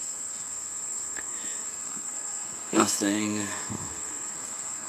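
A steady, high-pitched insect trill, like a cricket's. About three seconds in, a man's voice briefly murmurs.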